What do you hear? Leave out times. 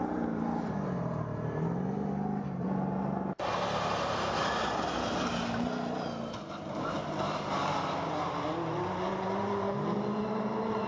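Engines of vintage GAZ rally trucks racing flat out on gravel, the pitch climbing and dropping again and again through gear changes.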